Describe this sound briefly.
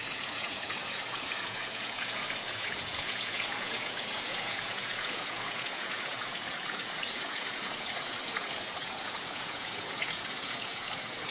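Steady trickling and splashing of running water with faint drips.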